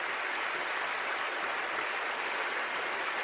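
Large audience applauding steadily in a hall.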